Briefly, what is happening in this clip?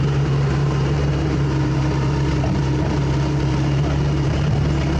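Diesel engine of a Sany SY75 mini excavator running steadily at close range.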